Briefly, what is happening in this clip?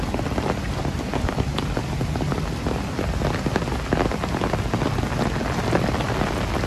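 Heavy rain falling: a steady, dense patter of drops hitting hard surfaces.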